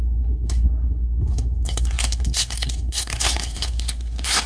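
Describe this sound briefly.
Plastic wrapper of a Panini Mosaic cello pack of basketball cards being torn open and crinkled by hand.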